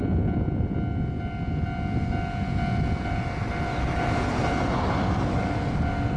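Kominato Railway KiHa 200 diesel railcar rumbling slowly into a station, with a steady high-pitched squeal from its brakes. A hiss swells about three and a half to four and a half seconds in.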